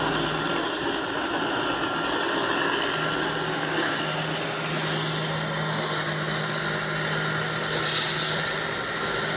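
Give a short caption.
Peanut butter grinding machine running steadily under load, grinding roasted peanuts into paste, with a constant high whine over the motor and grinding noise.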